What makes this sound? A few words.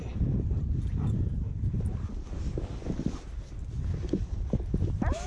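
dog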